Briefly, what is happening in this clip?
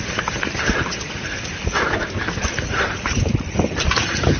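Mountain bike rolling fast down a dirt singletrack.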